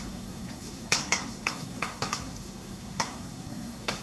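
Chalk tapping and clicking against a blackboard as words are written: a string of sharp taps, several in quick succession about a second in and again around two seconds.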